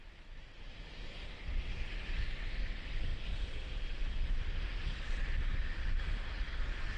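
Steady rushing hiss of propellant vapor venting from the Starship SN10 prototype and its launch mount near the end of propellant loading, over a low fluctuating rumble; the rush swells about one and a half seconds in.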